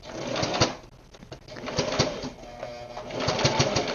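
Miniature sewing machine stitching slowly in three short runs through bulky layers of cotton, its motor labouring against the thickness.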